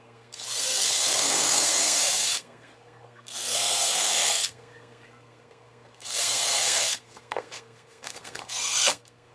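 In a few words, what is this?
cordless drill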